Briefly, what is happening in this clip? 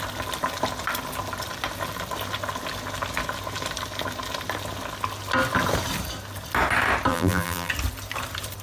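Wooden spoon stirring a pot of meat and snails in palm oil.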